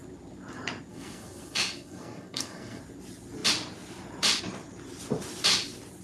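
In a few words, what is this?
handling noise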